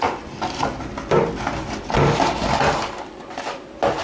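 A handful of soft rustles and taps as a cardboard tea box and its paper tea bags are handled on a tabletop.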